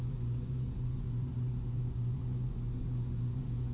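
Piper Seneca V's twin turbocharged six-cylinder piston engines and propellers droning steadily, heard inside the cockpit, a low, even hum with no change in pitch.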